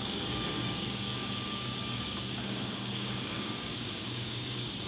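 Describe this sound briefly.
Automatic edge banding machine running as a panel is fed through it: a steady mechanical hum with a higher whine over a constant rush of machine noise.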